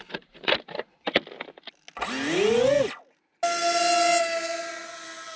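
A pair of Emax 2206 brushless motors driving 5-inch propellers spin up in a rising whine. After a brief break they run at a steady, high-pitched whine at launch throttle. Short clicks and knocks of hands on the plastic airframe come first.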